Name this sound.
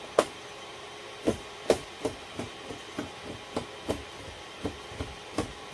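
hardware handling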